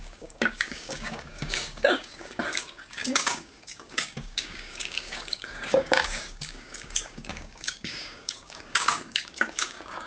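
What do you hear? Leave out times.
Close-miked wet eating sounds from people eating goat curry by hand: chewing, lip-smacking and sucking on fingers, coming as irregular short smacks.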